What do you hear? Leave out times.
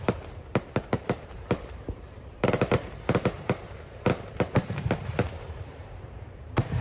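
Firecrackers going off.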